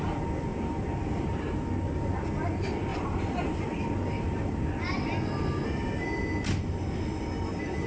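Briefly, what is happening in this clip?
Steady running noise of the Monte Generoso electric rack railway car heard from inside the passenger cabin.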